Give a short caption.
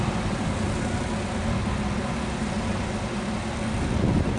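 Sapporo tram sasara snow-broom car (Yuki 1) running with its rotating bamboo brooms sweeping snow off the track.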